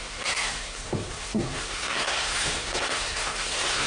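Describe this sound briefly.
A large cardboard box being pushed and handled in its bubble-wrap packing.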